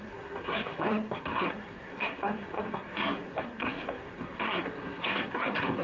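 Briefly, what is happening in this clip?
Glass jars clinking and knocking against one another in a dense, irregular clatter.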